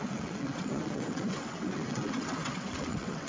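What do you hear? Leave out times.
Diesel engines of a hydraulic excavator and a dump truck running steadily, with a scatter of knocks and clanks.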